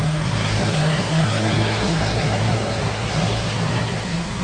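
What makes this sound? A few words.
vehicle engine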